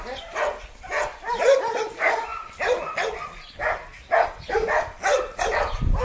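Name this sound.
dog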